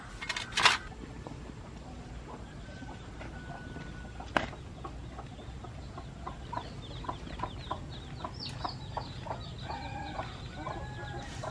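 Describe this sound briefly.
Chickens clucking.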